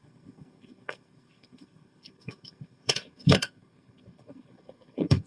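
Kittens wrestling on the carpet right beside the webcam: scattered clicks and soft knocks, with two loud thumps about three seconds in and another just before the end.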